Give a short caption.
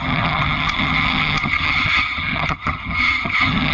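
Snowboard sliding over snow at speed, with wind buffeting the camera microphone: a loud, rough, continuous rushing and scraping.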